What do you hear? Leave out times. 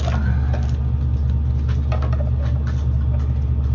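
Small toy kitchen pieces clicking and clattering now and then as they are handled.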